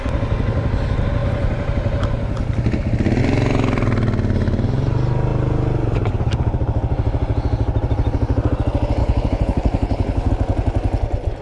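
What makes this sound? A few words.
motorcycle engine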